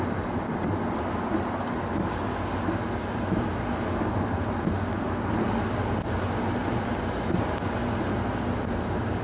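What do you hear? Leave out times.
A car driving along a road: steady tyre and road noise over a low engine drone.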